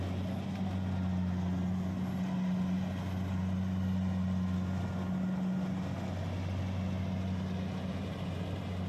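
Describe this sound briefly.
Kubota DC-70 rice combine harvester running steadily while it cuts and threshes rice: a loud, even engine drone.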